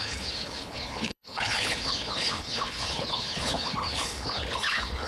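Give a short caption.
Water splashing and sloshing in a steel basin as onions, and later tomatoes, are rubbed and washed by hand, with irregular splashes and clinks against the metal.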